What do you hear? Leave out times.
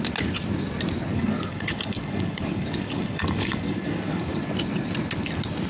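Small knife scraping and cutting into dry slabs of multani mitti (Fuller's earth clay), with sharp clicks and crumbling as flakes break off.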